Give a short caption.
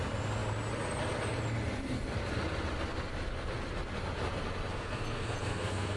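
A large truck's engine running steadily, a dense noisy rumble with a low drone.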